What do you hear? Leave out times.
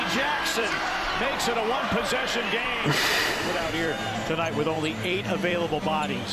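Basketball broadcast audio playing quietly: sneakers squeaking on the court and the ball bouncing, with commentary underneath.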